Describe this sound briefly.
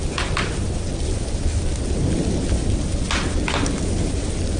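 A thunderstorm with steady rain and low rolling thunder that swells a couple of times, mixed with a wood fire crackling in a fireplace. About half a dozen sharp pops from the burning logs come at irregular moments.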